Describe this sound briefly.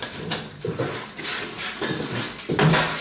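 Clattering metal knocks and rattles from a confectionery guitar cutter being worked through a slab of jelly and ganache.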